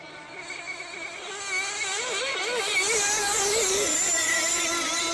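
Two radio-controlled racing boats running at speed, their high-pitched engines wavering up and down in pitch. The sound grows louder about one and a half seconds in as they come close.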